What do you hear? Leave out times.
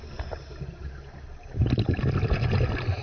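Scuba diver breathing through a regulator underwater: long spells of exhaled bubbles rumbling and gurgling out of the exhaust valve, alternating with the shorter hiss of inhalation, several breath cycles in a row.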